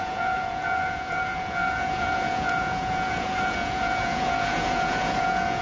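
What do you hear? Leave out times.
Railway level-crossing warning signal ringing steadily as a Kotoden train approaches the street crossing, one unbroken pitched tone with overtones.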